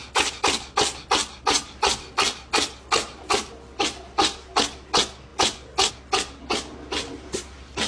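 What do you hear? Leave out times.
Cat licking with its rough tongue.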